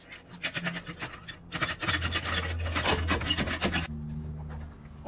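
Hydraulic floor jack being worked to lift the side-by-side: a rapid run of clicks and scraping. A low steady hum takes over near the end.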